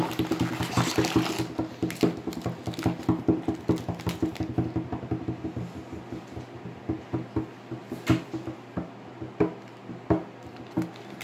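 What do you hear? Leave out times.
Baseball trading cards being handled and flicked through in the hand, giving a run of quick small clicks.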